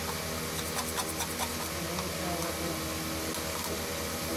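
A steady low machine-like hum with a fast, even pulse, with a few sharp clicks and taps over it, about a second in and twice more later.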